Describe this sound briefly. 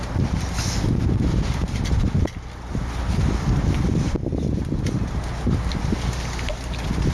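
Wind and handling noise on the microphone.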